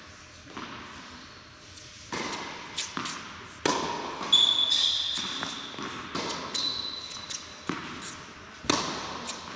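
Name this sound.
tennis ball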